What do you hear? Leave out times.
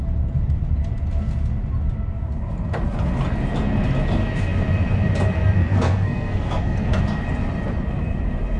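DB ICE 1 high-speed train running, a steady low rumble of wheels on track.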